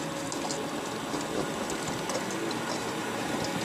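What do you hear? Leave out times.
Underwater sound inside a crab trap: a steady mechanical hum with a few faint held tones, and many small clicks and crackles throughout.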